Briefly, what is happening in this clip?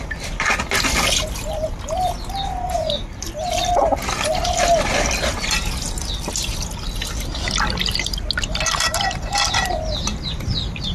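A hen clucking in short repeated calls, over the wet scraping and rubbing of small snake fish being scrubbed by hand and splashed in a metal bowl of water.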